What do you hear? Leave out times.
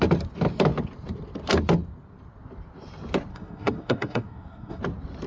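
Sharp clicks and light rattles of a Ford F-150 tailgate latch mechanism's metal linkage and plastic rod clips as it is handled and fitted back into the tailgate.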